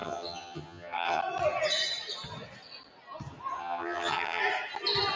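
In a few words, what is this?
basketball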